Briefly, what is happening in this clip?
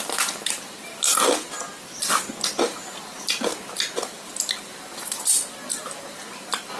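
A person chewing and biting crunchy food close to the microphone.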